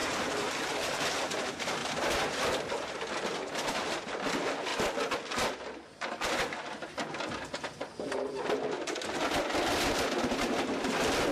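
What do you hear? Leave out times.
Heavy-duty nylon buckets being shredded in a Cumberland CXS 1200 shredder: a loud, dense crackle of plastic cracking and snapping in the rotor's cutters.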